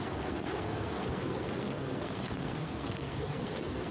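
Wind rumbling on the microphone over small sea waves washing against shoreline rocks, a steady noise with a few faint splashes.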